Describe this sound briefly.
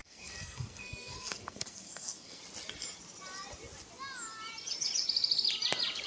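Songbirds singing in the trees: scattered short chirps and whistled gliding notes.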